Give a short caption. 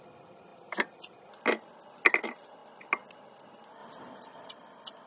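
Handling noise: a few short, sharp clicks and taps, some in quick pairs, as a shift knob is worked with a thin wooden stick.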